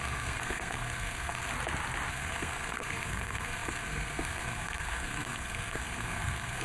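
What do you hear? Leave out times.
Steady rain falling, with scattered single drops ticking sharply close by.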